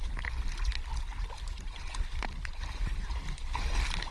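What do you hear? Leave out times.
A dog paddling through creek water, heard from a camera on its back: water sloshing and splashing against the housing over a low rumble.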